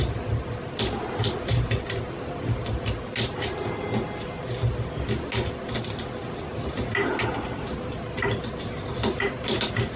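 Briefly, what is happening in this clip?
Irregular small clicks and taps of an Allen key and fingers working bolts and nuts on a 3D printer's aluminium frame.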